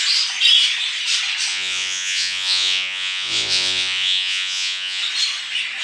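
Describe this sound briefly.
Many budgerigars in breeding cages chattering and chirping continuously, a dense, high-pitched flock warble.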